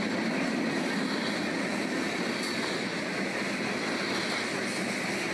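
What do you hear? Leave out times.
Freight train cars rolling steadily past on the rails.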